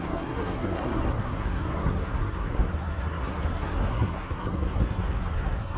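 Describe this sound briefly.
Steady rush of wind over an action camera's microphone, mixed with the rolling noise of bicycle tyres on a paved trail, as the bike rides along at speed.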